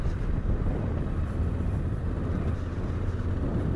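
Yamaha Ténéré 700's parallel-twin engine running steadily while cruising at about 40 km/h on a sandy dirt track. Heard from the rider's seat as a low, even rumble with no changes in pace.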